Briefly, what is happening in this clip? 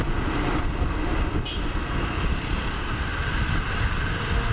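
CFMoto 250NK single-cylinder engine running as the motorcycle rides through city traffic, under a heavy low rumble.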